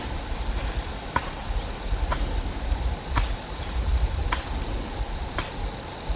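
A hand digging tool chopping into soil, six sharp strikes at about one a second, over a steady high drone of insects.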